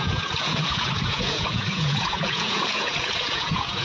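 Shallow pond water sloshing and trickling as a nylon seine net full of fish is gathered up by hand, with small scattered splashes.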